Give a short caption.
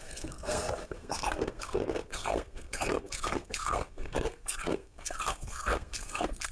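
Loud, rapid crunching of hard white ice being bitten and chewed: a dense run of crisp cracks and crunches.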